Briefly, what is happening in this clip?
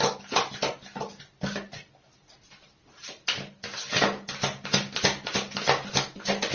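A deck of tarot cards being shuffled by hand.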